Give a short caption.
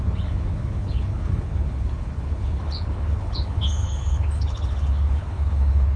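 Small birds chirping: scattered short high chirps.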